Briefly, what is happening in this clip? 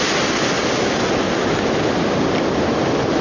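Ocean surf breaking and washing on a sandy beach, a steady rushing noise, with wind buffeting the microphone in an uneven low rumble.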